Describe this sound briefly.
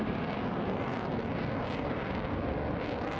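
F/A-18 Hornet-family jet fighter flying overhead with a loud, steady jet-engine roar.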